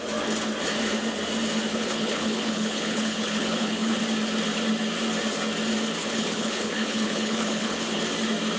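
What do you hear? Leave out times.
Horizontal metal-cutting band saw running and cutting through square steel tubing under a heavy feed, with a steady motor hum under the blade's cutting noise.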